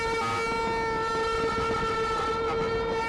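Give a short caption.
A plastic party horn of the vuvuzela kind blown close by in one long, steady, loud note, with other horns in the crowd sounding over it now and then.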